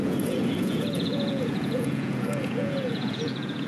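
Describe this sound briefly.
Birds calling.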